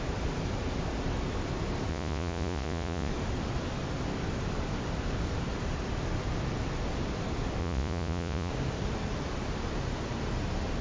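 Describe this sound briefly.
Steady rushing noise, like static, unchanging and heavier in the low end: a continuous noise track playing back in a multitrack audio mix.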